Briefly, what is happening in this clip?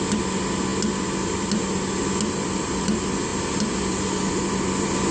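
DADO dental laser welder firing a series of pulses onto an orthodontic molar band.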